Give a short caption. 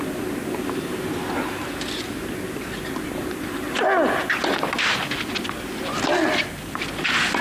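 A clay-court tennis point.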